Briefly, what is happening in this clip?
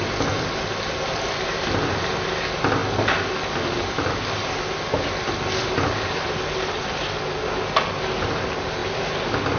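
Onion, tomato and ground-spice masala sizzling in oil in a non-stick wok as a wooden spatula stirs it. A few soft knocks and scrapes of the spatula against the pan are heard along the way. The masala is being fried (bhunai) after the spices go in.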